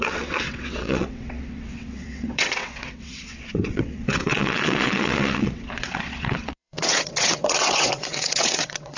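A cardboard box is slit open with a knife, with clicks, taps and scraping of the cardboard flaps. In the last few seconds, plastic bags of frozen pieces crinkle as they are handled.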